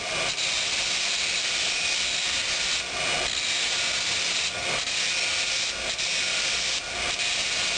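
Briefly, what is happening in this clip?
Belt grinder with a coarse 40-grit belt grinding rust and scale off the head of a steel railroad spike: a steady, hissing grind that breaks off briefly several times as the spike is lifted from the belt and pressed back.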